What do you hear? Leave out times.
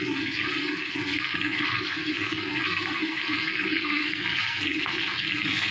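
Mackerel pieces sizzling steadily in hot oil in a wok, a continuous frying hiss. A steady low hum runs underneath.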